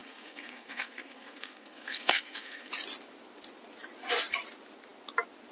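Dry raffia rustling and crinkling as it is handled and spread out, in irregular bursts that stop about five seconds in, followed by one small click.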